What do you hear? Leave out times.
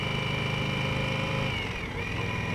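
Indian Scout Bobber V-twin riding sound picked up by the dash cam's microphone.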